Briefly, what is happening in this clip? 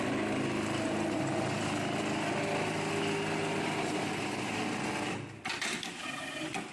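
Industrial programmable pattern sewing machine running, its needle stitching steadily over a constant motor hum.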